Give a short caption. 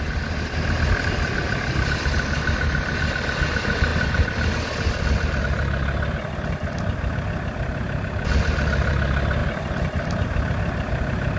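Land Rover Defender's engine running under load as the vehicle is pulled up out of a ditch on a recovery strap. A steady high whine sits over the low engine rumble for most of the pull.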